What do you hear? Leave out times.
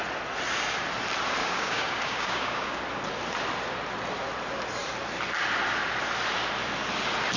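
Ice hockey play in an indoor rink: skates scraping and carving on the ice, with several sharp knocks of sticks, puck and boards that ring on briefly in the arena.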